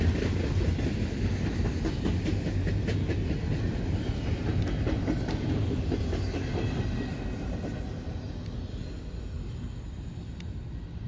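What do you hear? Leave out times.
Intermodal freight train's double-stack container well cars rolling past with a steady low rumble and frequent clicking of wheels over the rails.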